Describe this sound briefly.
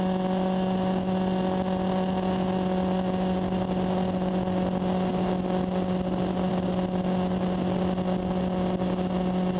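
Honda CB400 Super Bol d'Or's inline-four engine running at steady cruising revs.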